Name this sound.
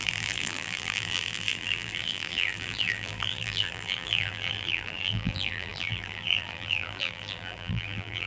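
backhoe loader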